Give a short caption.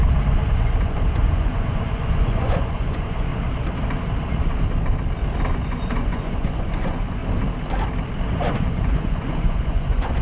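Sportsmobile van driving slowly over a dirt track, a steady engine and tyre rumble heard from a camera on its roof, with scattered clicks and knocks.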